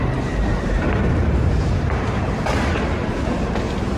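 Footsteps climbing stone stairs: a few faint taps about a second apart over a steady low rumble.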